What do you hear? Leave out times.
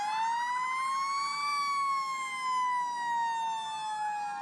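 Several fire-truck sirens sounding together as the trucks pass. Sirens wind up to pitch and slowly fall away.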